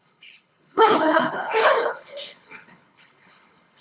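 A person laughing, a burst about a second in that lasts a little over a second, then dies away into faint, brief sounds.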